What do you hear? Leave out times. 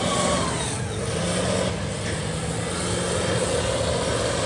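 Mud truck engines running loud and hard.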